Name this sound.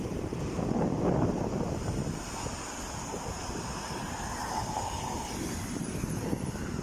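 wind noise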